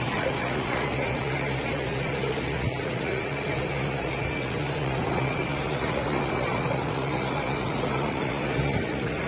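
Ambulance engine running as it pulls out of a fire station bay: a steady low hum under a wide hiss, with a faint high beep repeating about once a second.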